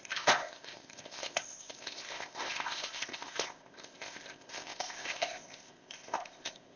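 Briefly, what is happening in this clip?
Thin plastic produce bag crinkling and rustling in stretches as scallions are pulled out of it and handled, with a few sharp knocks against the cutting board.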